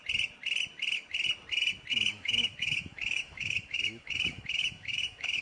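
An insect chirping in a steady, fast pulse, about four or five high-pitched chirps a second, unbroken throughout.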